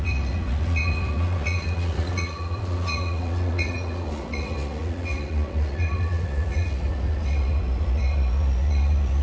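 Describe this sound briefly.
A diesel train passing close by.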